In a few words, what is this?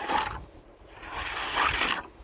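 shovel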